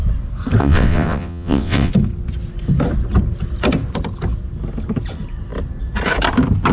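A run of irregular knocks and thunks on a plastic fishing kayak while gear and a just-caught fish are handled on board.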